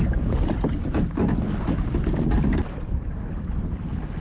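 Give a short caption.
Water slapping and splashing against a plastic kayak hull under way, with wind buffeting the microphone and a few short knocks.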